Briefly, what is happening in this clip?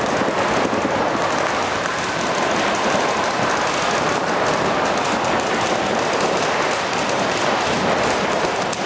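Several paintball markers firing in rapid, continuous volleys of pops inside a large hall.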